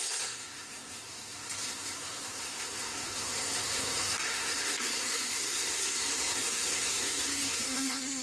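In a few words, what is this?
bandsaw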